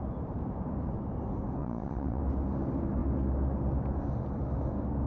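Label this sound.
traffic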